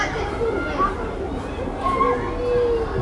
Sounds of the Steiner school. Children are playing, quite far, in the woods.
Court-St.-Étienne, Belgium, 18 September 2015